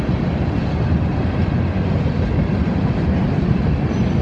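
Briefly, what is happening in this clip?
Freight train of open hopper cars rolling past, a steady noise of steel wheels on rail that grows gradually louder.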